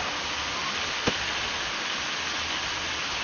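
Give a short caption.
A just-started 2002 Oldsmobile Silhouette's 3.4-litre V6 idling steadily as it warms up after a coolant refill.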